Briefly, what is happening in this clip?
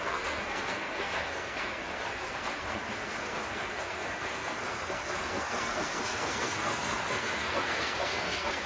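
Freight train cars rolling past close by, with the steady clatter of steel wheels on the rails.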